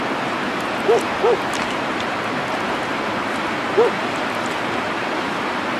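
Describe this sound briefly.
Steady rush of a rocky river, with a few short single-note animal calls over it.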